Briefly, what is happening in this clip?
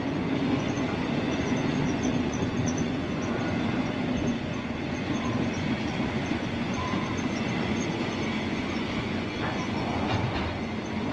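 Narrow-gauge cattle train rolling past, its wagons clattering over the rail joints with some high wheel squeal.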